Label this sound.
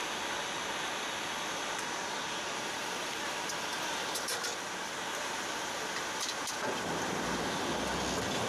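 jet cockpit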